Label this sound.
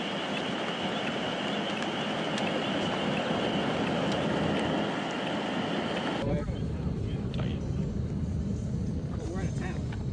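wind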